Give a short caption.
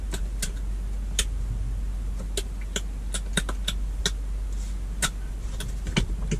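Scattered sharp clicks and taps from hands signing and handling sheets of paper close to the microphone, over a steady low rumble in a car cabin.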